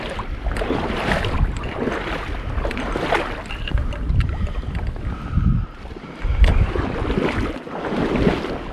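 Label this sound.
wading water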